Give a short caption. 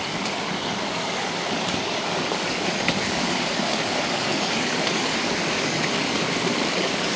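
Shallow creek water running steadily over sandstone slabs and small ledge cascades, with a few brief clicks scattered through.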